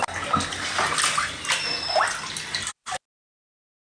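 Shallow floodwater on an indoor floor splashing and plopping, with a couple of short rising plops. The sound then cuts out to complete silence about three seconds in.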